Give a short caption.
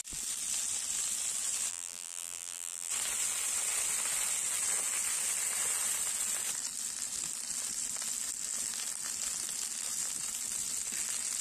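Chicken tikka skewers sizzling in oil on a hot flat griddle plate.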